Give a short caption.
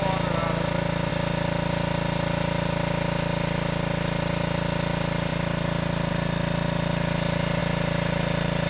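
The exhaust-heat boiler rig running steadily: its engine and the small steam engine turning a belt-driven generator, a constant even mechanical hum with a fast regular beat.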